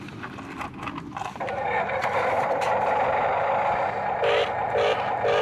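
Radio-controlled scale excavator working, with clicks and scraping at first. About one and a half seconds in, its small electric drive motors start a steady whine. Near the end a short beep repeats about twice a second.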